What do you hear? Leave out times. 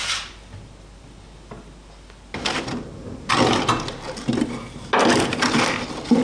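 Firewood being handled and stacked into a wood-burning stove: a run of scrapes and knocks of logs against the stove and each other.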